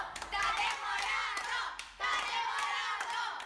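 A group of young girls clapping and shouting together, many voices overlapping with sharp hand claps.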